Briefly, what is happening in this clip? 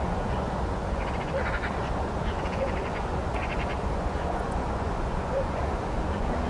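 Eurasian magpies giving their rattling chatter calls, about four short bursts, as they fly in to a communal night roost, over a steady low rumble.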